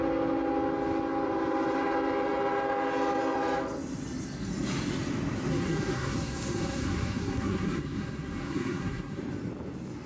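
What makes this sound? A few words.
freight train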